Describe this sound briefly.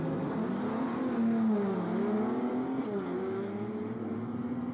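Drag-racing cars' engines revving hard and accelerating down the strip, the pitch repeatedly dropping and climbing again as they shift, loud throughout.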